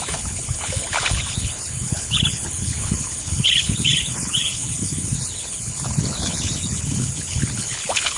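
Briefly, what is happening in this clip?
Water splashing and sloshing in irregular surges as a hooked snakehead thrashes in shallow water while being played and drawn in on a baitcasting rod.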